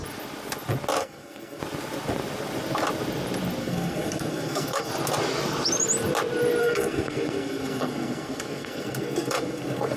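Scattered sharp clicks and light knocks of hand work on boat speaker wiring: crimp-on terminal ends being fitted to the wires. A brief rising squeak comes about six seconds in.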